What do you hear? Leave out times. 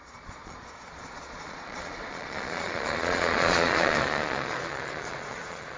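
A DR V60 (class 346) diesel shunting locomotive running light through a station.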